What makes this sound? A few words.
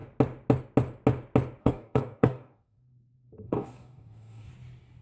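hammer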